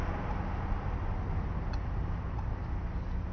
Posta, Rijeka, traffic sounds
Traffic sounds..and traffic light with acoustic signal(-.